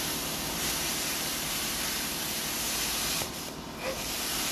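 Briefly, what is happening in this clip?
Plasma cutter hissing steadily as it cuts through the rusty steel of a truck frame. The cut stops and restarts several times.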